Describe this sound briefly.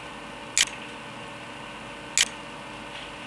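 Four sharp computer mouse-button clicks.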